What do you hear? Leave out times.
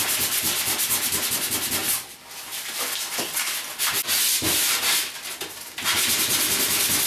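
400-grit sandpaper on a hand sanding block rubbed over a bare wood veneer tabletop.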